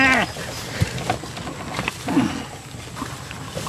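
A person's drawn-out, quavering laugh at the start and a short vocal sound a little past halfway. Between them, faint scraping of garden rakes through loose ground stump chips and soil.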